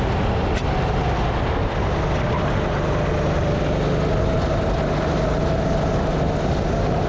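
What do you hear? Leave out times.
Sodi RX-8 kart's 270cc four-stroke single-cylinder engine running hard through a lap, its pitch dropping and climbing again several times as the driver lifts and accelerates through corners, heard from the driver's helmet camera over a steady rush of noise.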